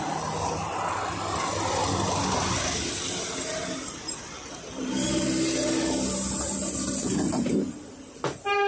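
Road traffic passing, then a PAZ 4234 city bus with a Cummins diesel pulling in at the stop, with a loud hiss of air about halfway through. Near the end a click and a steady beep lasting about a second.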